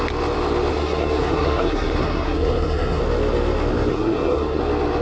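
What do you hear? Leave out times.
Heat pump compressor in an R-410A outdoor unit running with a steady, horrible-sounding mechanical noise and no reversing-valve hiss. The technician takes the noise for an internal mechanical failure in the compressor, which is barely pumping.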